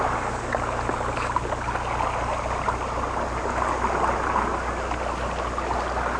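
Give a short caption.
Seawater lapping and sloshing against shoreline rocks, with small scattered splashes, over a steady low rumble.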